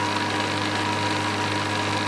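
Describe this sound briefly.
Bridgeport vertical milling machine running with a 3/16-inch two-flute high-speed steel end mill cutting a slot in a metal part: a steady machine noise with a constant high tone.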